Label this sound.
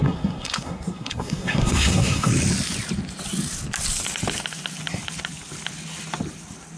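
trolling motor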